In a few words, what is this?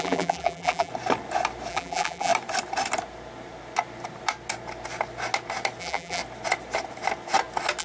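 handling noise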